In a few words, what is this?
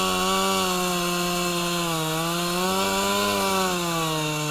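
chainsaw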